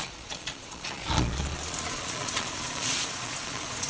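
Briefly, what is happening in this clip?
Heavy rain pouring down with hail mixed in: a steady hiss of rainfall with scattered sharp ticks of hailstones striking.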